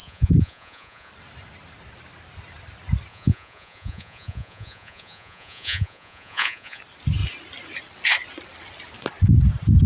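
Steady high-pitched drone of insects such as crickets, unbroken throughout, with a few faint short chirps in the middle. Loud low thumps and rumbles come at the start and again near the end.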